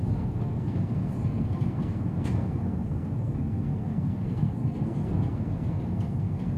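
MAN D0834 four-cylinder inline diesel of a Volkswagen 17-230 OD Euro V bus running steadily, a low, even drone.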